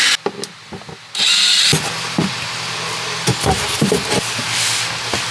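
A DeWalt cordless drill/driver whirs briefly, backing out a screw, then a wooden access panel is knocked and scraped as it is worked loose by hand, with the loudest knocks just before the middle of the second half.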